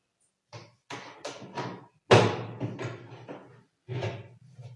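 Metal roller-shutter slats and cabinet frame clattering and knocking as the shutter is handled and fitted, a series of uneven knocks with a low rattle, the loudest about two seconds in.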